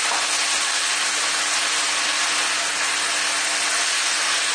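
Tofu and vegetables in a soy-sauce glaze sizzling in a hot wok with a steady hiss while being stirred with a silicone spatula.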